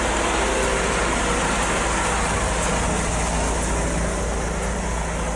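A coach bus engine idling with a steady low hum, under a constant even hiss.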